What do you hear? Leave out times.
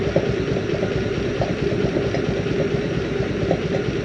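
Stuart Sirius twin-cylinder model steam engine running steadily on steam from a small copper boiler, a gurgling run with many small irregular ticks over the steady hiss of the gas burner. The gurgle is because it is running on wet steam, not superheated steam.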